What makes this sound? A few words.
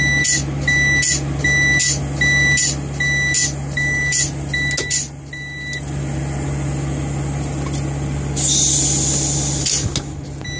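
hazard flasher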